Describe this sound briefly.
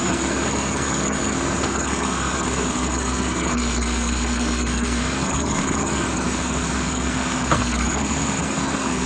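Case 580SM backhoe's 95 hp Cummins diesel running steadily while the backhoe digs.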